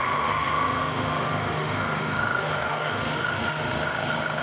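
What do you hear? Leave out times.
Scroll saw running with its blade stroking up and down as it cuts tight curves in a thin wooden sheet: a steady mechanical drone with a fast, even chatter.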